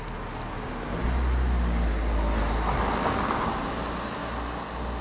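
A road vehicle driving past, its low engine rumble and road noise growing louder about a second in and fading toward the end.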